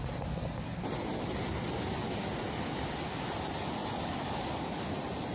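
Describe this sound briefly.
Small waves washing onto a cobble beach: a steady surf.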